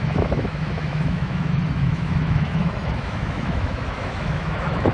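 Helicopter flying low overhead: a steady low drone of rotor and engine over a broad hiss, the drone easing a little about three seconds in.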